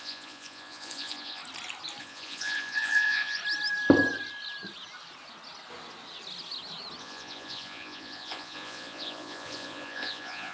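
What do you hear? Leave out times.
Chickens in a farmyard.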